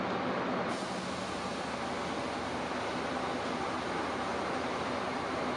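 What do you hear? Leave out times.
Large coach bus idling close by: a steady engine hum and noise.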